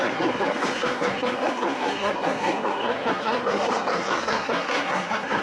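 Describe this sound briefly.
1917 Baldwin 2-8-0 steam locomotive No. 81 working a passenger train.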